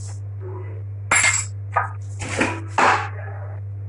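Kitchen utensils and containers clinking and knocking about four times over a few seconds while seasoning is added to a bowl of eggs and milk. A steady low electrical hum runs underneath.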